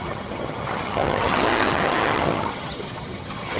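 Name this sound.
ocean waves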